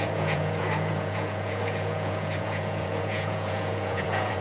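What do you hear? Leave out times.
Felt-tip marker scratching faintly on paper in short strokes, drawing a line and writing a short label, over a steady low hum.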